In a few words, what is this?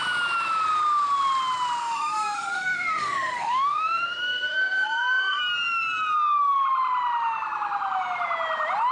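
siren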